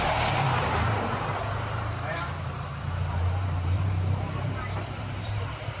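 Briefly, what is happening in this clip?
Street traffic.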